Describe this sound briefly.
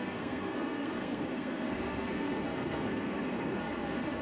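Homemade venturi propane burner running with a long open flame, a loud steady rush.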